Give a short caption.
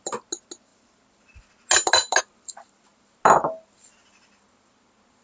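A glass bowl clinking against a stainless steel mixing bowl as flour is tipped in: a few light taps.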